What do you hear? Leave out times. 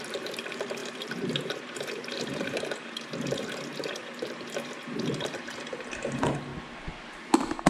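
Water running from a bottled-water dispenser's tap into a stainless steel electric kettle, a steady pour with irregular gurgles.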